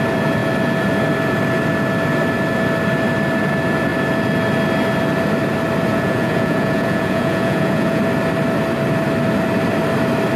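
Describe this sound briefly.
Eurocopter EC130 helicopter in cruising flight, heard from inside the cabin: a loud, steady drone of turbine and rotors with a few fixed whining tones running through it.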